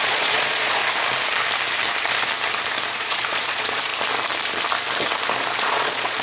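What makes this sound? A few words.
deep frying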